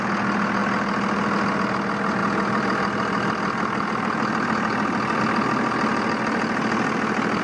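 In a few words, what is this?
diesel engine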